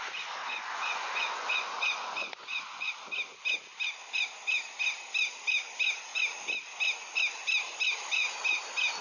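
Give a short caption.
Greater yellowlegs giving its alarm call.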